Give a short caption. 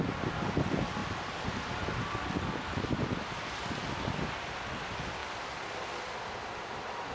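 Wind buffeting the microphone in irregular gusts, over the engines and tyres of Opel vans driving slowly past on a wet road.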